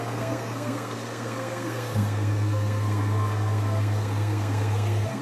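Handheld hair dryer blowing a steady rush of air while hair is blow-dried and brushed. Its low hum drops lower about two seconds in and comes back up near the end.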